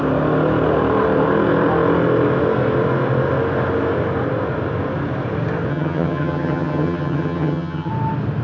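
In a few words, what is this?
vehicle engine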